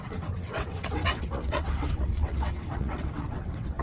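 A dog panting quickly and faintly, at about four breaths a second, from the exertion of play.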